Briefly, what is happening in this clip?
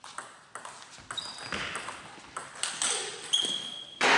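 Table tennis rally: the plastic ball clicking off the rubber bats and bouncing on the table at an uneven pace.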